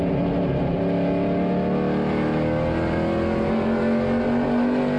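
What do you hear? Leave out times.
A motor vehicle engine running loudly.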